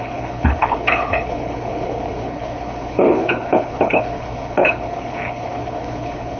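Ceramic dinner plate and bowl set down on a countertop: a dull thump about half a second in, then a run of sharp clinks and knocks in the middle, the last one a little after five seconds. A faint steady hum lies underneath.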